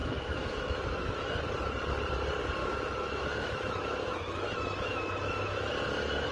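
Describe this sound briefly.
Motorcycle engine running at a steady low speed over a rough gravel road, with a steady whine over a low rumble of wind on the microphone.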